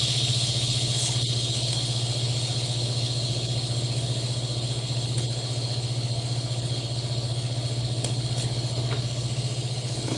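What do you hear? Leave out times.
TIG welding rig running.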